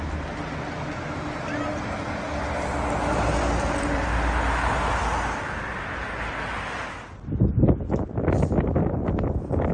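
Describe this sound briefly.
Street traffic with wind buffeting the microphone, a steady noise with a low rumble.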